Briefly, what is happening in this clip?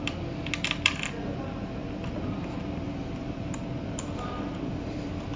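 Scattered light clicks and small metallic knocks as the e-scooter's metal foot-pedal plate and its wiring are handled and set back in place over the battery bay.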